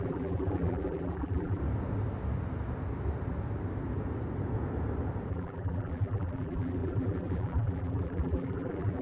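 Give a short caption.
Jet airliner engine noise.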